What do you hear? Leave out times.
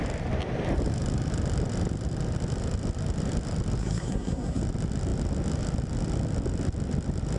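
Motorcycle running along a wet road, heard through a low-mounted action camera: heavy wind rumble on the microphone over the engine.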